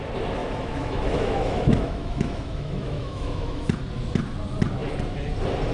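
Rubber mallet tapping click-lock flooring planks together: about five separate knocks, some in quick pairs, over steady background noise.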